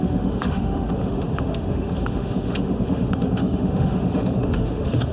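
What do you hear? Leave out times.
Footsteps on wet, slushy pavement with light clicks and jingling, over a steady low rumble.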